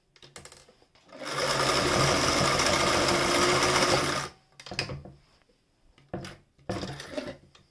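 Singer 467 electric sewing machine running at a steady speed and stitching through fabric for about three seconds, then stopping abruptly. A few short clicks and knocks follow.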